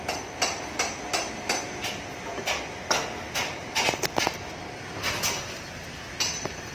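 Hammer blows at a construction site, irregular, about two a second with short pauses, each strike leaving a brief ring.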